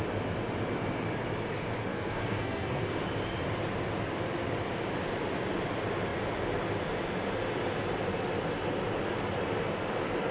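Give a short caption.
CFM56-7B turbofan jet engines of a Boeing 737-800 running at taxi power.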